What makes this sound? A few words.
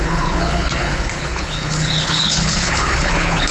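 leaf rustle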